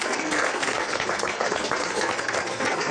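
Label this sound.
applause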